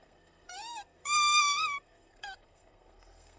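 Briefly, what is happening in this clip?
Car tyre rolling over squeaky rubber toys over the low, steady hum of the idling engine.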